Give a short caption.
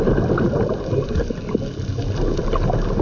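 Underwater noise on a night dive: a steady, heavy low rush with gurgling from the diver's exhaled air bubbles, and faint wavering high tones coming and going.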